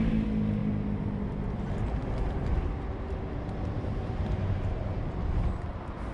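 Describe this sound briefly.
Steady rumble of city road traffic.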